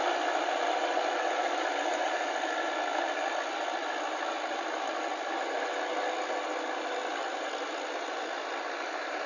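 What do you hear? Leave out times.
Tracked paddy tractor with a rotary tiller working a flooded rice field: its engine runs steadily, slowly fading as it moves away.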